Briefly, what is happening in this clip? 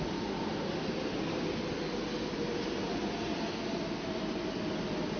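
New York City Subway 7 train of R188 cars pulling into an underground station and braking to a stop. A heavy, steady rumble of steel wheels on rails runs under thin tones that glide down in pitch as the train slows.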